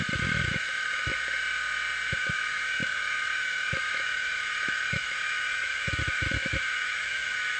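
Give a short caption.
Maxtor XT-8380S 5.25-inch full-height SCSI hard drive spinning with a steady high whine, its heads seeking in irregular clusters of short low clicks and thuds as it reads data while Windows 95 loads.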